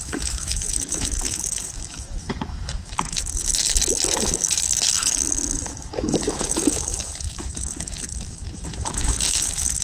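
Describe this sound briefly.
Close rustling and scuffing of clothing and dry grass as the wearer shifts on the bank, in several stretches, with scattered sharp clicks.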